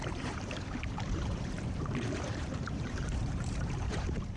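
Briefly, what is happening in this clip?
Kayak paddling: a double-bladed paddle stroking and splashing through the water beside a sit-on-top kayak.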